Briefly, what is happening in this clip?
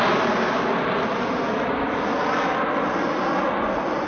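B-52 Stratofortress jet engines roaring as the bomber climbs out and passes overhead.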